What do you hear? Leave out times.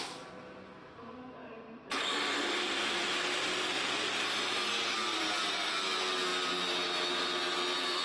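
Abrasive cut-off wheel on an automatic rod-cutting machine grinding through steel rod, a loud steady screech.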